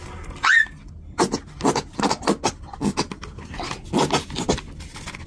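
Thin plastic crinkling and crackling as a zip-lock bag is handled while a plastic squeeze bottle of gel face wash is pressed into it, in short irregular crackles. There is one brief rising squeak just under a second in.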